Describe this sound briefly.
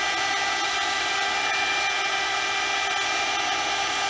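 Small handheld heat gun running steadily: its fan motor whirring under an even rush of blown hot air, as it shrinks heat-shrink tubing over an XT60 plug's soldered terminals.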